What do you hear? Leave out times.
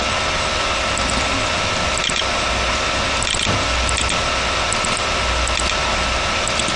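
Computer mouse button clicking about twenty times at an uneven pace, some clicks in quick pairs, as keys on an on-screen keyboard are clicked one by one. A steady electrical hum runs underneath.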